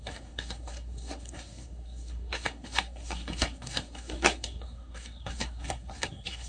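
A deck of tarot cards being shuffled by hand: irregular soft snaps and flicks of the cards, over a steady low hum.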